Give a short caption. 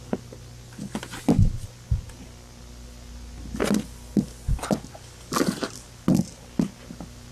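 Scattered knocks, thumps and scrapes.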